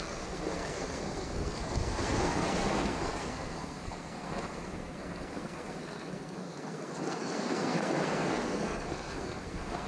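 Sea waves washing onto the shore, swelling up twice a few seconds apart, with wind buffeting the microphone.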